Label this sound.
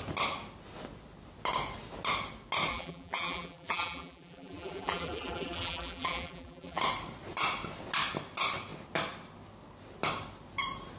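squeaky toy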